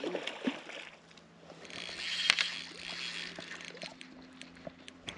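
Hooked trout splashing and thrashing at the water's surface on a fly line, loudest about halfway through, with scattered small clicks.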